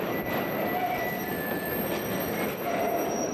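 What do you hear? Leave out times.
Covered hopper cars of a long freight train rolling steadily past, with a continuous wheel-on-rail rumble and scattered clicks and knocks.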